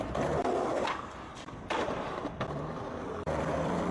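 Skateboard wheels rolling on street asphalt, with several sharp clacks of the board, the loudest a little under two seconds in.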